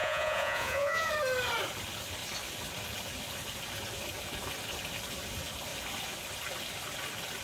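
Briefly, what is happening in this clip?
Rooster crowing: three full crows spread through the stretch, each ending in a falling note.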